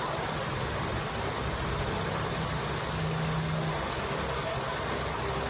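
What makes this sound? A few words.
motor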